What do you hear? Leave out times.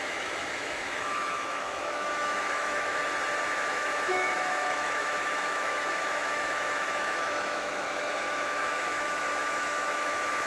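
Handheld hair dryer with a diffuser attachment running steadily as it dries curly hair.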